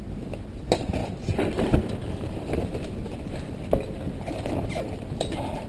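Mountain bike rolling over rough dirt singletrack: faint crunching of tyres on dirt and rattling of the bike, with a few sharp knocks and clicks scattered through.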